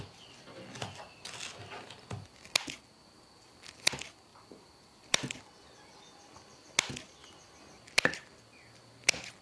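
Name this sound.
scissors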